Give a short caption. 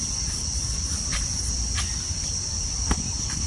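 Crickets chirring in a steady high-pitched chorus over a low rumble, with scattered faint clicks.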